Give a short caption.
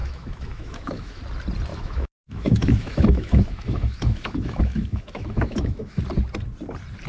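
Water lapping and slapping against a plastic fishing kayak's hull, mixed with frequent knocks and creaks from the angler moving and handling the rod and reel.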